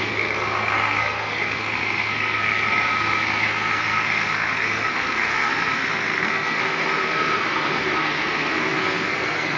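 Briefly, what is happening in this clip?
Diesel tractor engine running steadily under load while it pulls a heavily loaded sand trolley up a sandy cut.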